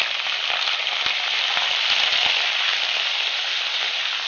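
Freshly added raw chicken pieces frying in hot oil: a loud, steady sizzle with many sharp crackles and spits.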